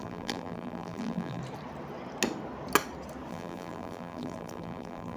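Wooden chopsticks clicking against a ceramic bowl of laksa noodle soup, with two sharp clicks about two and two and a half seconds in, among quieter eating sounds.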